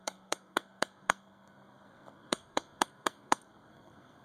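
A pack of Camel Filters cigarettes being packed: smacked repeatedly to settle the tobacco in the cigarettes. There are sharp taps at about four a second, a run of six, then a pause of about a second, then a second run of five.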